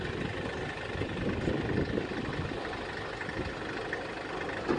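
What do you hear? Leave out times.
Kia Bongo III wrecker truck's engine idling while the hydraulic underlift boom is lowered and unfolded from the rear controls, with a few short clanks along the way.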